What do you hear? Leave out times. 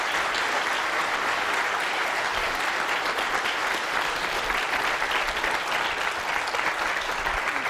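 An audience applauding.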